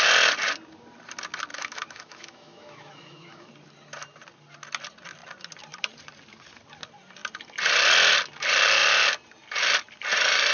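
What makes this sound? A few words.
sewing machine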